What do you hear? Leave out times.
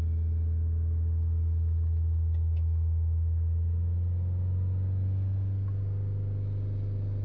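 Chevrolet Optra SRV's 1.6-litre four-cylinder petrol engine idling while it warms up, heard from inside the cabin as a steady low hum.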